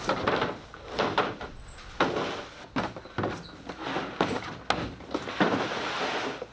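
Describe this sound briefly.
Irregular knocks, clunks and rattles of gear being handled and set down: chainsaws and plastic fuel cans loaded onto a pickup truck's tailgate and bed.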